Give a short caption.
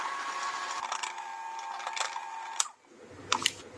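Hand blender motor running steadily with a whining pitch, blending watermelon flesh inside the hollowed rind into juice.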